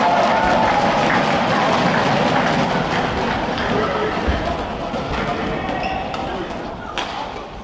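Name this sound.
crowd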